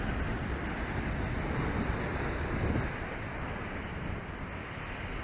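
Ocean surf breaking and washing against a rock ledge, a continuous churning rush that swells and eases with the waves, with wind buffeting the microphone.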